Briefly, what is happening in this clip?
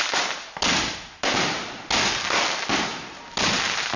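Consumer fireworks going off in quick succession: repeated sharp bangs and pops, each trailing off in a hiss that dies away.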